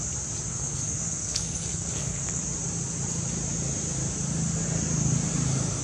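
Steady outdoor forest ambience: a continuous high, even drone over a low rumble, with a couple of faint clicks about a second in.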